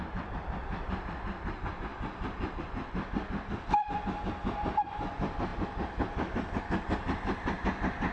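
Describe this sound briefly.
GWR 42xx class 2-8-0 tank engine No 4247 hauling a goods train.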